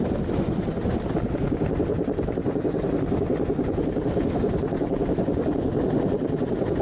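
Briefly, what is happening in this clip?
Helicopter running loudly and steadily close by, its rotor and engine noise constant throughout.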